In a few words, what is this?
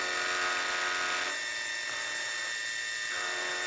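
milling machine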